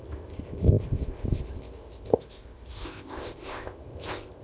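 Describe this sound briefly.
Salt sprinkled by hand onto a raw rack of ribs, the grains pattering onto the meat and wooden board in soft hissing showers with fine ticks.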